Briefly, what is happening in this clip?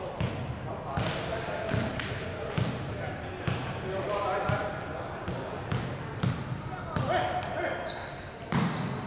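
Basketball game on a wooden gym floor: the ball bouncing repeatedly, sneakers squeaking in short high chirps now and then, and players' voices, all echoing in a large hall.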